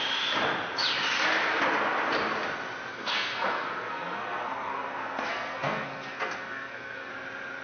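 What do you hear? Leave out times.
Oven cavity production line machinery running: a steady machine hum under irregular clanks and knocks, about eight in all.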